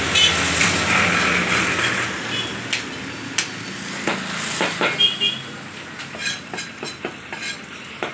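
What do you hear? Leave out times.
A heavy curved chopper cutting a dressed rooster on a wooden log block.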